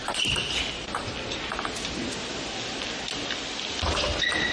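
Table tennis ball being struck by rackets and bouncing on the table: sharp clicks, a few at first and quicker near the end as a rally gets going. Short shoe squeaks sound on the floor, over the steady noise of the hall.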